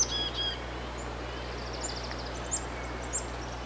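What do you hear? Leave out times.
Black-capped chickadee calling.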